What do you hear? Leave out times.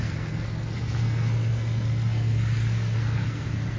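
Motorboat engine idling steadily, with wind and lapping water.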